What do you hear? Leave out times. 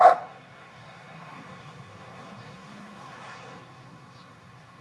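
A dog barking in quick bursts.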